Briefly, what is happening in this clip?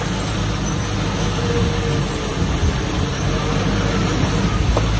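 Bulldozer's diesel engine running steadily.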